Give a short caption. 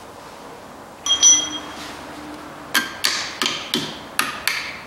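Metal-on-metal tapping at a car's front wheel hub.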